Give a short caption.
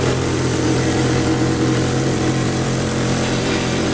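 Small plate compactor running steadily as it is worked over loose gravel, its engine holding an even, unbroken drone.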